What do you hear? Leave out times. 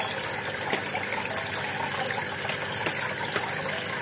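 Steady bubbling and trickling of aquarium water, from rising air bubbles and circulating water.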